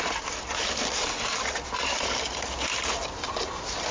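Grass and leaves rustling and crackling as they brush against the camera, with scattered handling clicks, the sharpest a snap about three seconds in.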